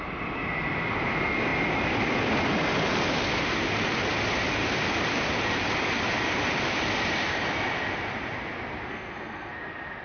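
E2 series Shinkansen bullet train passing through a station at high speed without stopping: a loud rush of air and wheels on rail that swells over about two seconds, holds, then fades over the last few seconds, with a steady high whine running through it.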